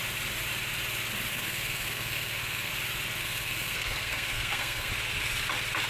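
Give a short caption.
Shards of broken window glass snapping and clinking as they are worked out of an excavator cab window frame with pliers. The glass is a non-original, non-tempered pane that breaks into sharp pieces.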